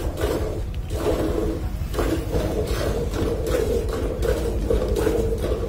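Cow being milked by hand into a steel bucket: milk squirting from the teats into the pail in a steady rhythm, about two to three squirts a second.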